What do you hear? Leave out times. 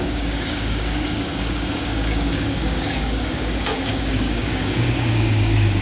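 Volvo EC210D crawler excavator's diesel engine running steadily, its pitch and load swelling several times as the arm and bucket dig and lift dirt.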